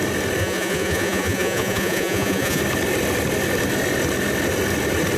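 Electric stand mixer running steadily, its flat beater working cinnamon biscuit dough in a stainless steel bowl until the dough comes together and stops sticking. The motor runs at an even level with a faint steady whine.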